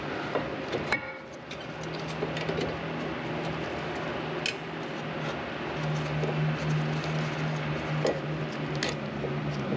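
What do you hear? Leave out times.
Brake pads and their metal clips clicking against an Infiniti G37's front caliper bracket as they are pushed into place by hand: about five sharp metallic clicks over a steady hum.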